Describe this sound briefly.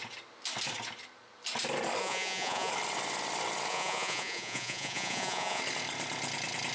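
Freshly rebuilt 70cc two-stroke Yamaha Zuma engine (vertical Minarelli with a Polini Corsa kit) being kicked over again and again, sputtering on a few attempts.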